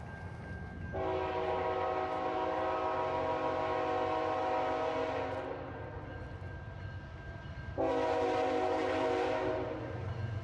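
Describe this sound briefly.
Air horn of a CN freight train led by GE ET44AC locomotive 3108, sounding for a grade crossing.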